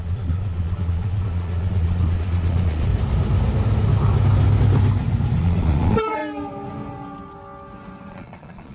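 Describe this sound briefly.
Diesel-hauled express train approaching at speed: several short horn blasts, with the engine and wheel rumble growing steadily louder.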